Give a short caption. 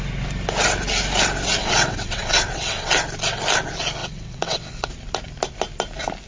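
Metal spoon stirring thick, cooking grated bottle-gourd halwa in a metal pot, with irregular clinks and scrapes of the spoon against the pot.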